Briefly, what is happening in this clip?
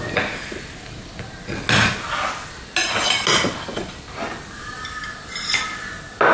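Table knife cutting a pecan pie, its blade clicking and scraping against the plate in separate strokes.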